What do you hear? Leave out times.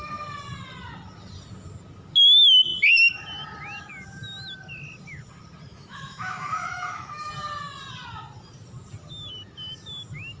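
Oriental magpie-robin singing.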